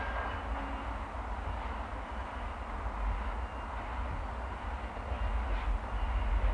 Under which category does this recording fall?
Soundscapes > Urban